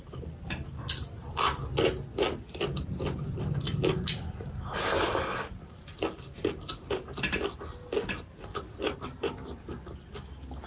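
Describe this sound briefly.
Close-up eating sounds of rice and chicken-potato curry being eaten by hand: wet chewing and many small lip-smacking clicks, with three louder sucking sounds spread through.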